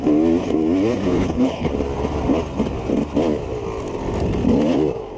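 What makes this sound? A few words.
dirt bike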